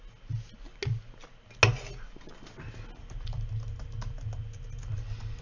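Light, irregular clicking of typing on a computer keyboard, with one sharper click about two seconds in and a low rumble underneath from then on.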